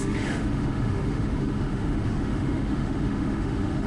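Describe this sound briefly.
Steady engine drone and road noise of a VW Winnebago Rialta motorhome cruising at highway speed, heard from inside the cab. Short high chirps or squeaks come through now and then.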